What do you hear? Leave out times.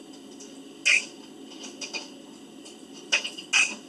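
A few short, sharp clicks.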